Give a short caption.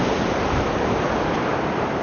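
Surf breaking and washing up a sandy beach, a steady rushing noise that swells and fades in long surges.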